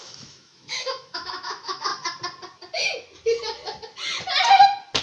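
Hearty laughter in rapid ha-ha bursts, followed near the end by three sharp smacks as the prankster is hit.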